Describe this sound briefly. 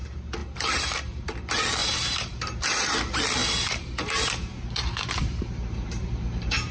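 Cordless impact wrench run in a series of short bursts, backing out hex bolts threaded into a steel end plate.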